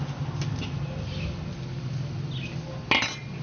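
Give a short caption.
Metal serving spoon scraping and clinking against a metal pot as meat is scooped onto tortillas.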